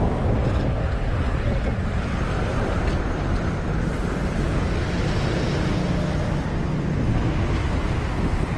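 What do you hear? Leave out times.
Road traffic heard from a moving bicycle: a steady rumble of car engines and tyres, with vehicles passing close by.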